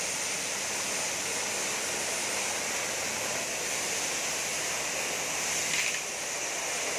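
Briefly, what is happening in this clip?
Steady hiss with an even texture, like rushing air.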